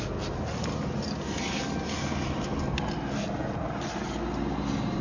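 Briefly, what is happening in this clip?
Steady low rumble of wind on the camera microphone, with scattered rustles and short clicks from clothing, rope and hands on the rock.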